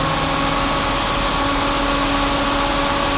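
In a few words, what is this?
cooling fan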